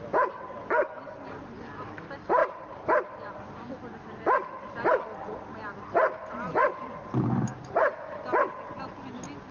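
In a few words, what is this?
dog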